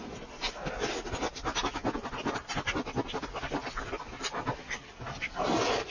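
Close-miked mukbang eating: wet chewing and lip-smacking on braised pig's trotter, with a run of short sticky clicks and a louder bite near the end.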